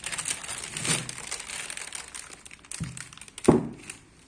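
Anti-static plastic bag crinkling and crackling as a motherboard is lifted and pulled out of it, with a sharp louder crackle and a low knock near the end.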